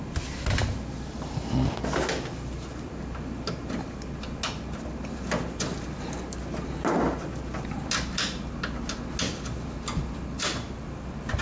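Irregular clicks and knocks of computer cables and plug connectors being handled at the back of a PC tower, with a louder knock about six and a half seconds in.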